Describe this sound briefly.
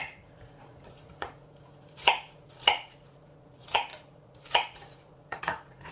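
Kitchen knife chopping peeled apples into chunks on a wooden cutting board: about nine sharp knocks of the blade through the fruit onto the board, at uneven intervals.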